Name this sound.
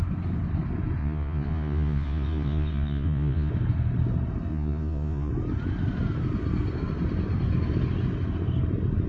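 engine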